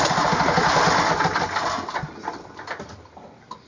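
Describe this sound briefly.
IHC 633 tractor's four-cylinder diesel engine running steadily.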